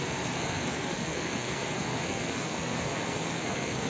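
Steady, even hiss with no separate events.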